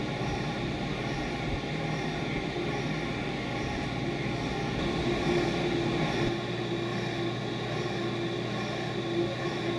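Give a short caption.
Steady mechanical hum of running aquarium equipment, such as a circulation powerhead and pumps, with a water-noise hiss.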